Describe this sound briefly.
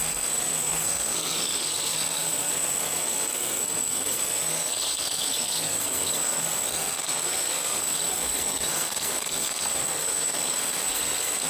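Outdoor ambience.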